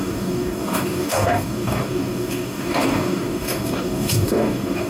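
Grooming scissors snipping the hair around a dog's paw: a few sharp, spaced-out snips, the loudest about a second in.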